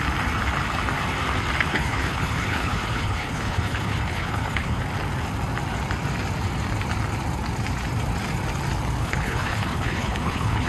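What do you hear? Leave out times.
A noisy bicycle riding along a gravel path: a steady crunch and hiss of the tyres on gravel with small clicks from the bike, and wind rumbling on the microphone.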